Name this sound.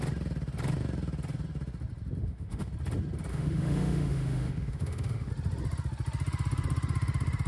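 motorcycle engine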